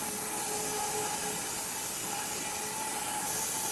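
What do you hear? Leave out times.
Electric wide-cut bandsaw mill cutting lengthwise through a large walnut log: a steady hiss of the blade in the wood over a constant hum from the running saw head.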